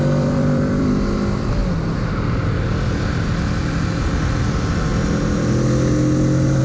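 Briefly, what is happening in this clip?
Kawasaki Z650's parallel-twin engine under way. Its note climbs and drops back several times as the rider accelerates and shifts, over a steady rush of wind noise.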